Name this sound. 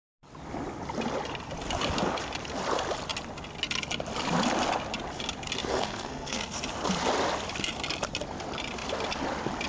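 waves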